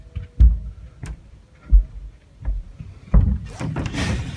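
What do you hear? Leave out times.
A series of separate dull thumps and knocks from walking through a doorway on a wooden floor.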